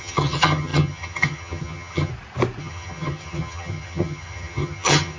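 A combat robot's HDPE wheel with a bike tyre being worked by gloved hands onto its shoulder bolt: soft repeated rubbing and handling taps, and one sharp click about five seconds in.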